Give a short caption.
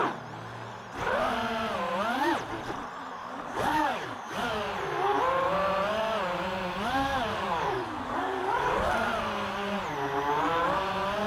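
DJI FPV drone's motors and propellers whining in flight, the pitch swooping up and down again and again as the throttle changes.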